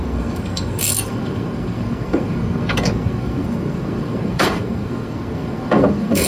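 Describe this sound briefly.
Scattered metallic clicks and clinks of hands and loose parts moving inside the bare steel door shell of a 2001 Dodge Dakota, with a few sharper, ringing clinks in small clusters, over a steady low hum.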